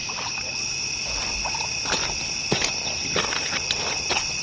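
Steady high-pitched chorus of night insects trilling, with scattered short knocks and rustles close by.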